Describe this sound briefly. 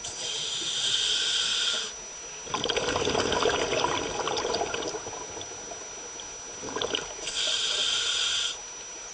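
Scuba diver breathing through a regulator underwater.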